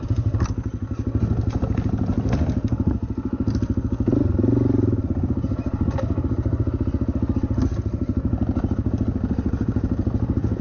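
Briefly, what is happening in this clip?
Dirt bike engine running close to the microphone as the bike rides a rough forest trail, revving up and easing off several times. A few sharp knocks and clatters come from the bike over the bumps.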